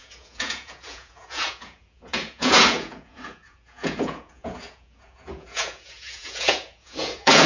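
Irregular wooden knocks and clunks as a board is handled and set in an old miter box on a wooden workbench, with a sharper knock about two and a half seconds in and the loudest just before the end.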